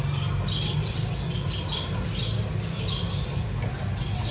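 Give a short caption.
Small caged finches chirping: many short, high calls and a few quick falling notes scattered throughout, over a steady low hum.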